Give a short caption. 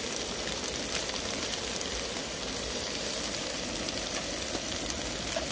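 Chicken, steak and noodles sizzling in a frying pan on a gas camping stove, with a fork clicking and scraping in the pan shortly before a sudden cut.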